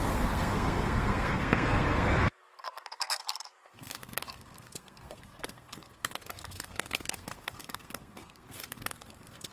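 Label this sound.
plastic pieces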